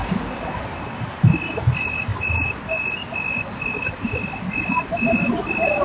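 Outdoor night ambience: a low rumble with a high chirp that repeats evenly about twice a second from one and a half seconds in.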